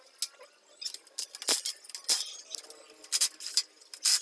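Metal tools and bolts clinking and tapping against the motorcycle engine as its clutch cover is unbolted: a dozen or so sharp, ringing clinks at irregular intervals, coming thicker in the second half.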